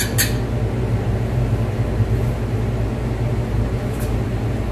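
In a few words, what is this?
wrench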